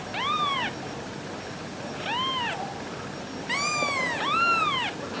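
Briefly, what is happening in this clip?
Nine-day-old Persian kittens mewing over and over.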